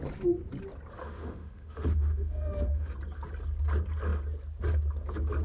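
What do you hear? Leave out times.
An Optimist sailing dinghy under way: water splashing and slapping against the hull, and a deep, uneven wind rumble on the microphone that drops out briefly now and then.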